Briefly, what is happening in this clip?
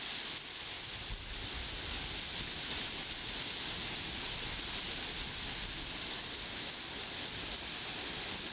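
Large whirlpool sucking river water down into a lock's submerged filling intake, a loud steady rushing with irregular low rumbling. The vortex forms because the intake pipes are drawing water in to fill the lock chamber.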